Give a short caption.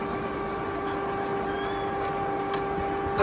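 Workshop machine motor running steadily with a constant hum.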